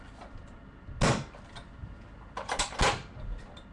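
Sharp plastic clacks and knocks from a spring-powered airsoft SA80 L85 rifle being handled: one loud clack about a second in, a quick cluster of clacks near three seconds, and another loud one near the end.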